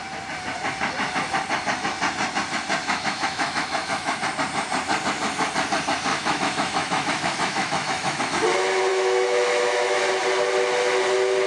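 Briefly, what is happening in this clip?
Level crossing bells ringing in a fast, even rhythm.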